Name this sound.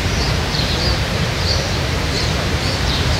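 bird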